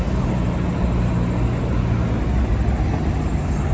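Steady low rumble of city traffic, with a droning hum that fades near the end.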